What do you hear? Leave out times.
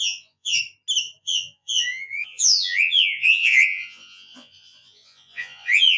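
Male white-rumped shama (murai batu) singing loudly and continuously: rapid trills and gliding whistles run into harsh, rattling rapid-fire phrases, broken by brief pauses.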